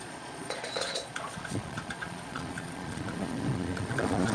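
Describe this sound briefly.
Steel combination wrench clinking and scraping on a rusted bolt of an old air compressor, with a few sharp metal clicks.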